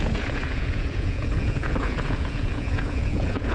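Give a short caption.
Mountain bike rolling fast over rocky dirt singletrack: knobby tyres crunching on gravel with small knocks from the rough ground, under steady wind rushing over the camera microphone.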